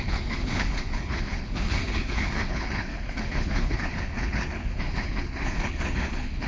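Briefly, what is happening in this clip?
Loaded-style CSX coal train of open-top hopper cars rolling past close by: a loud, steady rumble of steel wheels with a continuous rapid clatter as the trucks pass over rail joints and the track crossing.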